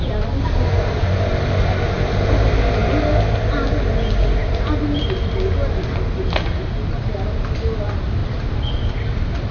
和平公園, Da'an District - The elderly and children
In the park, The elderly and children, Bird calls, Very hot weather, Rope skipping